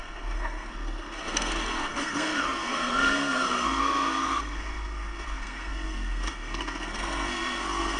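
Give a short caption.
A motor vehicle engine running and revving, its pitch rising and falling repeatedly, over a steady low rumble.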